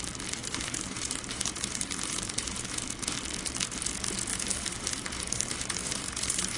Bike Chain Peddling
A close up recording of my bike chain pedalling while the bike was stationary.